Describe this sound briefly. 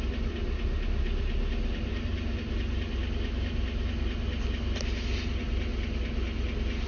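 A GM 5.3-litre direct-injection V8 idling steadily while a scan-tool injector balance test fires its cylinder-eight injector.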